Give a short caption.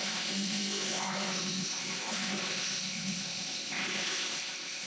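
Axe 100 SS micro RC helicopter in flight: the brushless main motor and rotors buzz steadily, with a thin high motor whine above.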